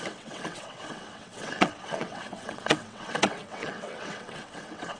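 Sewer inspection camera's push cable being pulled quickly back out of the sewer pipe: a steady rush of noise with three sharp knocks about one and a half, two and a half and three seconds in.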